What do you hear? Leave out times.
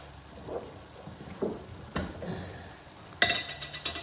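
Handling of crisp lettuce and a glass jar of mayonnaise: irregular crackling and rustling of the leaves, a fork clicking and scraping in the jar, and a couple of sharper knocks.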